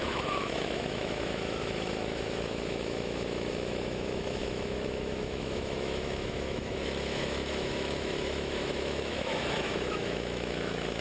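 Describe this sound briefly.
Go-kart engine running hard on a lap, heard on board from the driver's seat, its revs rising and falling slightly at a steady loudness.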